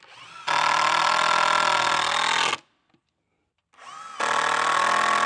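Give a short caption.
Power drill driving fasteners into a wooden brace.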